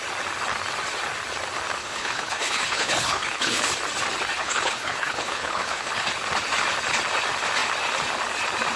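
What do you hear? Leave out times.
Passenger train coach running at speed, heard at an open window or door: a steady rushing rumble with scattered sharp clacks of the wheels over the rails.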